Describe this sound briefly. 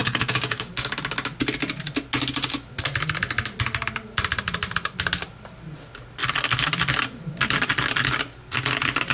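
Typing test on a Womier K98 mechanical keyboard with an all-acrylic case and stock Gateron Brown tactile switches: rapid continuous keystrokes, light-pitched and clacky for lack of sound-dampening material, with the stabilizers rattling.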